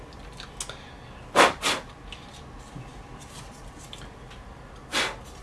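Knocks from parts being handled on a workbench: two quick knocks in close succession about a second in, then a single knock near the end.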